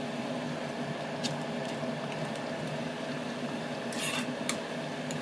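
Steady mechanical hum over a curry simmering in a metal kadai, with a few light clicks and a short splash of liquid poured into the pan about four seconds in.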